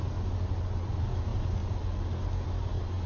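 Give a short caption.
Steady low rumble of a car driving, heard from inside the cabin: engine and road noise picked up by a dashcam.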